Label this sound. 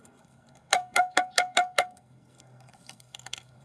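hammer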